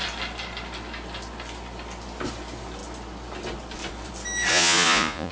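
A 12-volt cordless drill/driver runs once, briefly, for about half a second near the end, driving a screw into the top of a flat-pack cube organizer. Before it there are only a few faint handling clicks.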